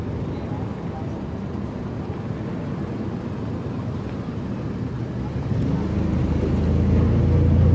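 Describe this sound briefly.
Street traffic noise.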